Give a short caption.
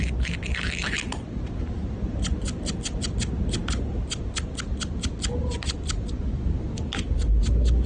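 Metal tip of an earbud cleaning pen scraping at an AirPod's speaker mesh.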